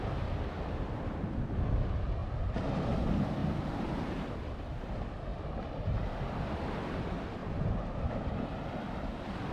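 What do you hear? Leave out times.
Small ocean waves breaking and washing up onto a sandy shore.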